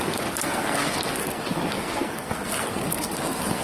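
Sea water washing against the rocks below, with light wind on the microphone and a few faint clicks over it.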